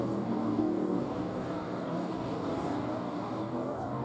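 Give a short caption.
Several racing lawn mowers' small engines running hard together, their pitches climbing and dropping as they throttle up and back off. The combined sound grows louder and fades a few times.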